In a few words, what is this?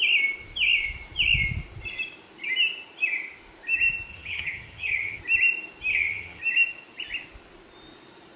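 bird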